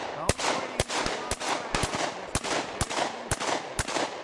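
Rapid, irregular volley of shotgun shots from several guns firing at driven pheasants flying overhead, about ten shots in quick succession, each with an echoing tail.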